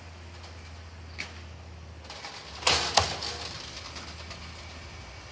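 Amrep Octo automated side-loader garbage truck emptying a wheeled trash cart, its engine and hydraulics running in a steady low hum. Two loud bangs come a little after two and a half seconds in, as the cart is shaken out at the top of the lift before the arm lowers it.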